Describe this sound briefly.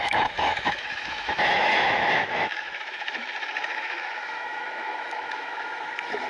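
Muffled water noise heard by a camera held underwater while snorkeling: a steady wash with scattered faint clicks.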